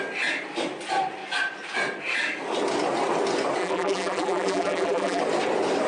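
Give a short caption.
Vintage 1920s Blackstone five-cylinder diesel engine running.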